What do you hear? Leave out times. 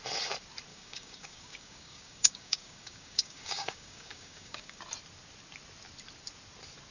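Someone eating with a spoon: chewing and a spoon clicking against a bowl, in short, irregular sounds separated by gaps.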